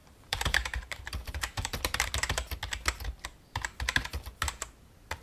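Typing on a computer keyboard: a rapid, irregular run of key clicks that cuts off suddenly at the end.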